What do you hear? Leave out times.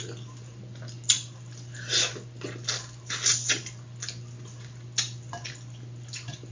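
Close-up eating sounds: scattered short, wet smacks and squishes as mussels and shrimp in butter garlic sauce are chewed and picked at with the fingers, about a dozen in all, over a faint steady hum.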